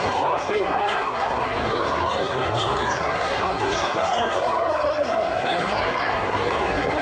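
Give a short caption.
Live game sound of a college basketball game in a large gym: a basketball bouncing on the hardwood court among a steady wash of crowd voices and short squeaking court noises.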